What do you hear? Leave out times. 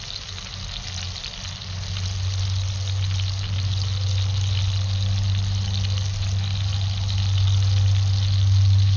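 Steak sizzling in a cast iron skillet over a wood fire.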